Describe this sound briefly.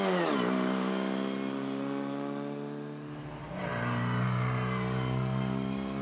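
Austin A30's A-Series four-cylinder engine being driven hard: its pitch climbs in steps through the gears, falls back under lifts, and swings up and down in quick rev arches around corners.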